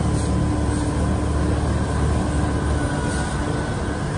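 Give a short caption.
Wheel loader with a Larue snowblower attachment running steadily, its diesel engine and blower throwing snow into a dump truck.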